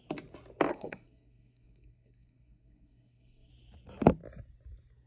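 Handling noise: a few sharp clicks and taps in the first second, a louder knock about four seconds in and some fainter taps after it, over a faint steady hum.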